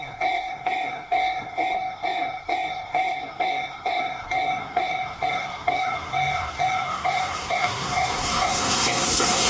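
Japanese railway level-crossing warning bell ringing evenly, about two dings a second. From about six and a half seconds in, the rolling noise of a JR West 521 series electric train passing the crossing swells until it is louder than the bell.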